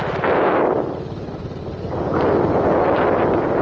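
Motorcycle engine running at a steady pulse while riding, with wind buffeting the microphone in two loud gusts: a short one near the start and a longer one from about halfway through.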